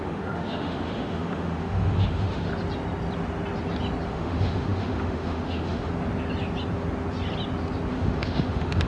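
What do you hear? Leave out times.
Small birds chirping again and again over a steady electrical hum.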